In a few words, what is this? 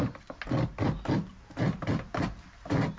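coconut scraper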